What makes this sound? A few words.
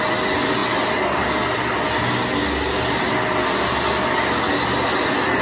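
vacuum cleaner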